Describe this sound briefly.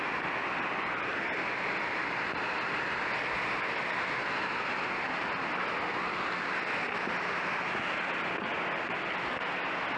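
Steady rushing of a small waterfall.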